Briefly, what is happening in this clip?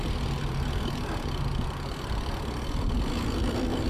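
Mountain bike being ridden along a trail: a steady rumble of tyres rolling over the ground, with occasional knocks and rattles from the bike over bumps.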